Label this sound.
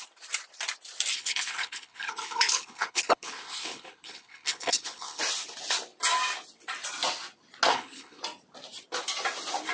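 shovel scraping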